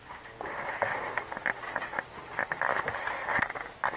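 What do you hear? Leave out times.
Puppies scuffling and play-wrestling on a floor: irregular scrapes, pattering and small clicks.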